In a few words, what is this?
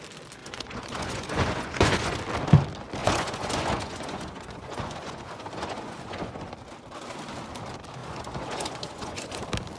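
plastic bag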